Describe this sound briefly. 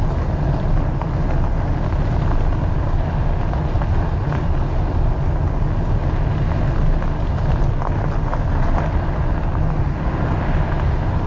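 Wind buffeting the microphone while cycling: a steady low rumble with a fainter hiss above it.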